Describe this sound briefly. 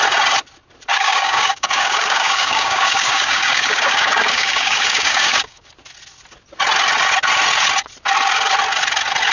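Abrasive finishing of the steel grille surround panel.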